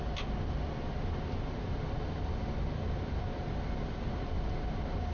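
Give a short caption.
Low rumble on a Boeing 787 flight deck as the aircraft taxis.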